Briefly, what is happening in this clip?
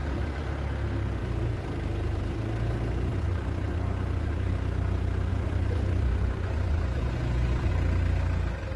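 A forklift's engine running under load.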